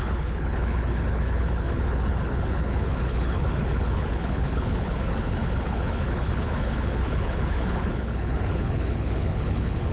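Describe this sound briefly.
Airbus EC130 helicopter in flight, heard from inside the cabin: a loud, steady rotor and turbine rumble, deepest at the bottom, with faint thin whine tones above that come and go.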